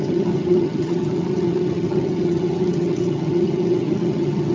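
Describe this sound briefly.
Jet airliner's engines at idle, heard inside the cabin while taxiing: a steady hum with one strong held mid-pitched tone, no spool-up. Faint light ticks sit over it.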